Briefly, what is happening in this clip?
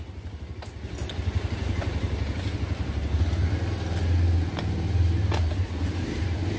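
Road traffic passing over a steady low rumble, with vehicle horns honking.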